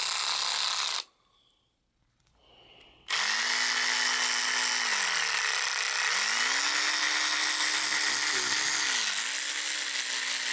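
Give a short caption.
Snap-on CTR761C 14.4-volt 3/8-inch cordless ratchet running with no load, its motor and head whirring.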